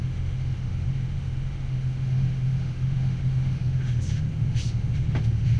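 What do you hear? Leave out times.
Army truck engine running at low revs during slow manoeuvring, heard from inside the cab as a steady low drone whose pitch shifts slightly now and then. A few faint clicks come from the cab.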